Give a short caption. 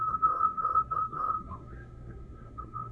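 A person whistling a simple tune softly.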